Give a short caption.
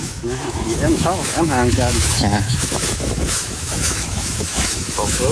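Wind buffeting the microphone in a steady low rumble, with voices talking over it at times and a few scattered knocks.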